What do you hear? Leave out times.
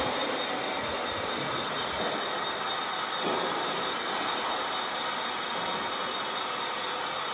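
Steady factory machinery noise in a roll forming machine plant.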